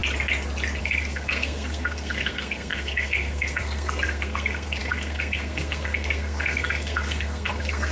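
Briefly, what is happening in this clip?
Aquarium air bubbles streaming up from an airstone and breaking at the water surface, a dense patter of small pops and splashes.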